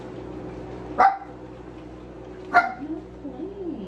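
A dog barking twice, two short barks about a second and a half apart, over a steady background hum.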